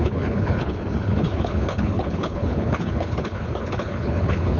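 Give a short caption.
Bangladesh Railway intercity passenger coaches (a PT INKA rake) rolling past on the track. Their wheels make a steady rumble on the rails, with repeated clacks over the rail joints.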